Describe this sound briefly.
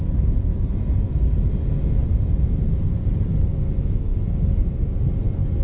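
Cabin noise inside a Boeing 717 taxiing: a steady low rumble from the rolling airliner, with the whine of its rear-mounted Rolls-Royce BR715 turbofans at low thrust.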